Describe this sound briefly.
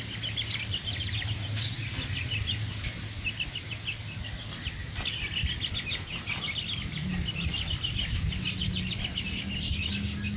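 Half-grown village chickens cheeping, with runs of short, high chirps over a steady low rumble.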